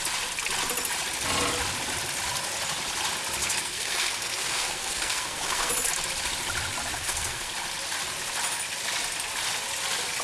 Sound effects > Other mechanisms, engines, machines
Listen to this! Fun water feature consisting of a water wheel and various elements.
Feauture, water, waterwheel, gurgle